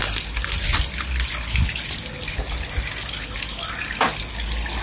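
Water trickling and dripping steadily under a low rumble, with scattered light clicks and one sharper tap about four seconds in.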